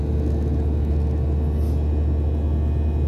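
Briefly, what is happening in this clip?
Steady cabin noise of a Ryanair Boeing 737-800 climbing after take-off: a deep, even rumble from the jet engines and airflow, with several faint steady tones above it that drift slowly in pitch.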